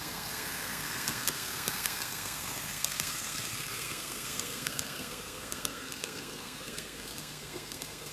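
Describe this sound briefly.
N gauge model diesel railcar train (Microace Meitetsu KiHa 8000 series) running past on curved track.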